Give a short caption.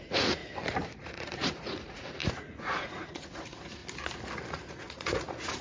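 Crinkling and rustling of a diamond painting canvas's plastic cover and the bag's nylon lining as the canvas is pushed into an art portfolio bag, with a few sharp taps among the rustles.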